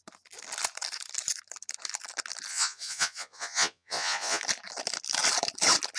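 A trading-card pack wrapper being handled and opened: a dense, crinkling crackle full of sharp clicks, loudest in the second half as the pack is torn open.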